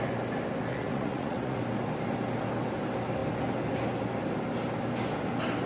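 Steady drone of running ventilation machinery with a constant hum, and a few light clicks in the second half.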